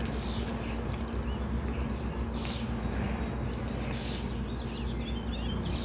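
Small birds chirping and twittering in short scattered calls over a steady low hum, with one sharp click at the very start.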